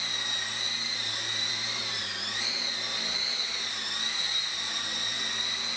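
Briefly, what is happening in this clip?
E-sky Lama coaxial RC micro helicopter's electric motors and rotors whining steadily.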